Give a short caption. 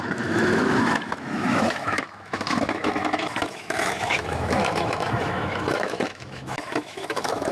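Skateboard wheels rolling on rough concrete, with many sharp clacks of boards and metal trucks hitting the pavement and a concrete ledge as skaters try ledge tricks.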